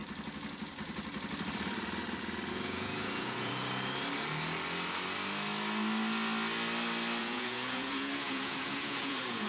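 Honda NX400i Falcon's single-cylinder engine revved from idle: the revs climb over several seconds, are held high, then drop back at the very end. The throttle is held open to check the stator's AC output, which climbs toward the 80 V the stator should give.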